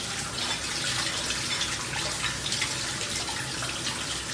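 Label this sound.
water tap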